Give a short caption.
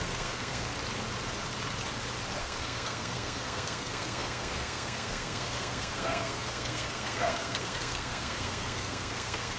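Moderate rain falling on tree leaves: a steady patter and hiss.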